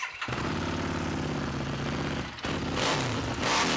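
Harley-Davidson Street Rod 750 with a Vance & Hines short-can exhaust: its V-twin engine comes in suddenly and loudly about half a second in and runs steadily, dips briefly near the middle, then is revved in repeated throttle blips.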